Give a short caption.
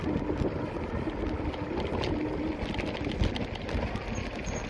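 Steady rumble and rattling of wheels rolling over a cobblestone street, with wind buffeting the microphone.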